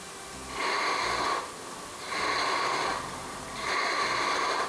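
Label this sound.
breathing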